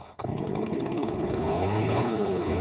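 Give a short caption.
Poulan 3400 Countervibe two-stroke chainsaw being pull-started.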